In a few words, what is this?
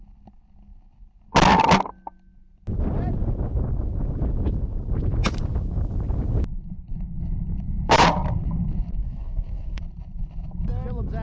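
shotgun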